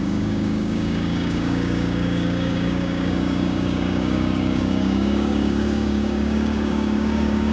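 ATV (quad bike) engine running while under way, its note rising slowly, then changing about five seconds in. It is heard close up from the seat.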